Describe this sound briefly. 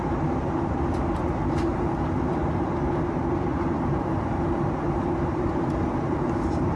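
Steady cabin noise inside a Boeing 737-800 airliner: an even drone from its CFM56-7B engines and the air around the cabin, with a constant hum and no change in pitch or level.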